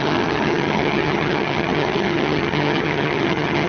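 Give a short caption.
A tractor-driven crop thresher, powered by a Massey Ferguson 385 tractor, running steadily under load: a loud, continuous mechanical drone and clatter.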